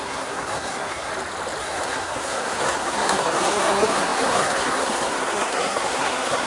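Black Sea waves washing against the shore: a steady rush of surf that swells slightly in the middle.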